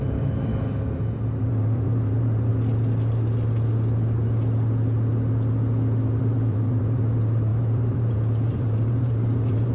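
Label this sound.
jet airliner cabin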